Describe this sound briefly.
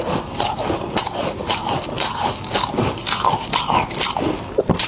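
Freezer frost being bitten and chewed: dense, crackly crunching of packed ice.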